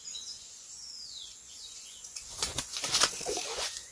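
Two short falling bird whistles in the first second and a half, then about a second of rough, rustling noise bursts in the second half, the loudest sound here.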